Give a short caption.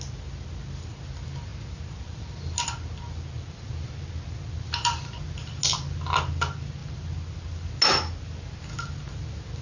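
Scattered light clicks and clinks of small metal parts being fitted to an aluminium CCTV camera housing.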